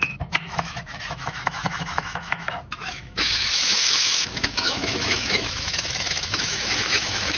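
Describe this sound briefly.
A run of kitchen food-preparation sounds: a knife tapping through red chillies on a wooden cutting board, chilli being crushed and scraped on a stone mortar, and a metal spatula stirring tuna and chilli paste in a steel wok.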